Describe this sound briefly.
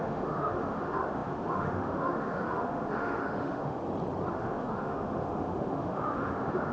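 A number of birds calling over and over in short, overlapping arched calls, with a steady low hum underneath.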